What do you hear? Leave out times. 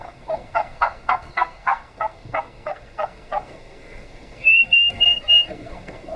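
Wild turkey hen giving the assembly call to gather her poults.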